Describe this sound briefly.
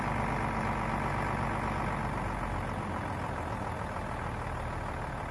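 Diesel engine of a Scania 94D/260 street sweeper truck idling steadily.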